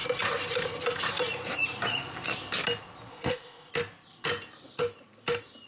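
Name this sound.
chopping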